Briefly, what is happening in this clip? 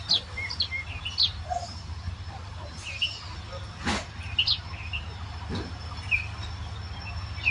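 Birds chirping in short repeated calls, over a low rumble that grows steadily louder as an EMD WDP4D diesel locomotive approaches.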